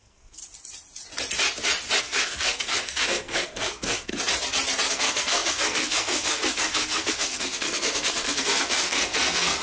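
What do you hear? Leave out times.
A handheld bath brush scrubbing shampoo lather into a wet Labrador's coat.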